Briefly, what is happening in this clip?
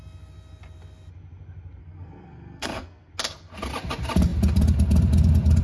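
Buell XB12S Lightning's 1203 cc air-cooled V-twin being started.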